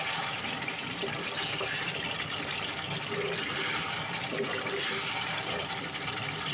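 A spatula stirring thick chicken karahi masala in a nonstick pan, a steady wet hiss of the simmering sauce being worked. A few light knocks of the spatula against the pan come through, the clearest about four and a half seconds in.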